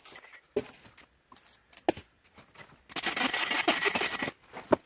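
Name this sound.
hand saw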